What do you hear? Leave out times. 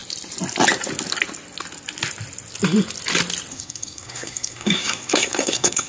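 Irregular clicks and knocks of a steel pipe wrench and plastic compression fittings being worked on black poly water pipe.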